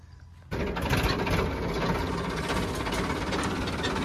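Sonalika tractor's diesel engine running loudly, heard close up from the driver's seat, with a dense clattering rumble that comes in suddenly about a second in and then holds steady.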